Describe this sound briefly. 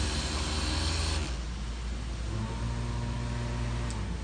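Cylinder-arm overlock sewing machine with an AP26S automatic backlatch system running over a steady factory hum.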